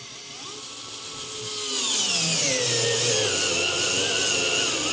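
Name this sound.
cordless screwdriver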